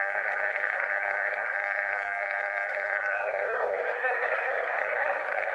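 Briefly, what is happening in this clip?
Yaesu FT-857D receiver audio in upper sideband.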